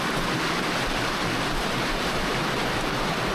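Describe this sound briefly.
Steady rushing of flowing water, with a few faint clicks.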